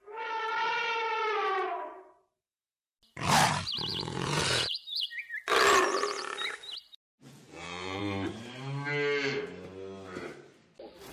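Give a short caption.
A string of separate animal calls cut one after another, each starting and stopping abruptly: a drawn-out pitched call, several harsh cries, a long wavering call, low repeated calls.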